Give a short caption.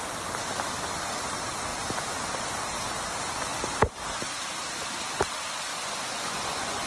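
Fast-flowing floodwater rushing steadily.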